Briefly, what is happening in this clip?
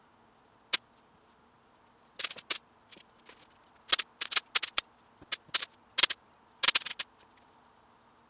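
Staple gun firing sharp shots, singly and in quick runs, driving staples through fabric into the wooden frame of an acoustic panel.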